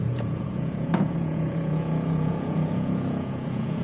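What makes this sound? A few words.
car engine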